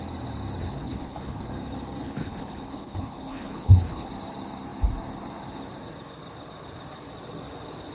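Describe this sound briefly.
Wooden fold-out table being set up.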